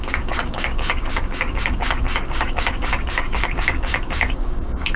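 A rose-water setting-spray bottle pumped rapidly in a fast, even series of short spritzes, about five a second, stopping about four and a half seconds in.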